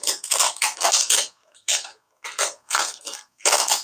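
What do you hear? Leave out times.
Hard plastic parts scraping, rubbing and creaking against each other as a solar flapping-flower toy is pushed into its thin plastic outer skin, in many short irregular bursts with brief pauses between.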